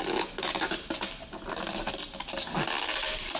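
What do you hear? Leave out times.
A cardboard sleeve sliding and scraping off a metal trading-card tin, with rustling and small taps from handling.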